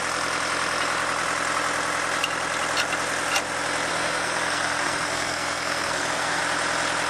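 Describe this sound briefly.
Engine of a truck-mounted Cabletool 22W drill rig running steadily.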